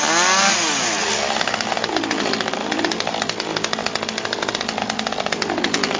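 Running chainsaws being juggled, the engine note swinging up and down in pitch every second or so over a steady buzzing crackle.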